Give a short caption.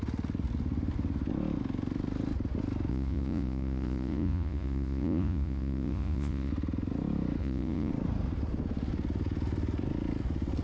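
Off-road dirt bike engine running continuously while riding, its pitch rising and falling with the throttle, with frequent short knocks and rattles.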